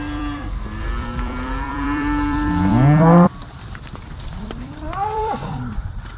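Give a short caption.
Beef cattle mooing.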